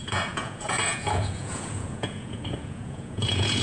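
Alloy cylinder head of a BSA Bantam D3 two-stroke engine being fitted over the barrel studs: a few light metallic clinks, then a louder cluster of clatter about three and a half seconds in as it goes down onto the barrel without a head gasket, metal on metal.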